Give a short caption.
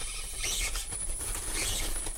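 Micro RC rock crawler (Axial AX24) climbing steps.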